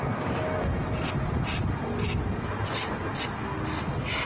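WD-40 aerosol can sprayed through its thin extension straw in a run of short hissing bursts, roughly two a second.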